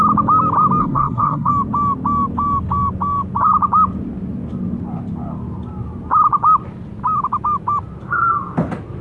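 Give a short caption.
Zebra dove (local perkutut) cooing.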